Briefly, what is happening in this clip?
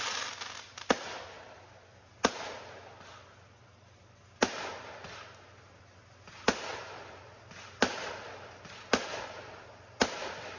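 Aerial fireworks going off.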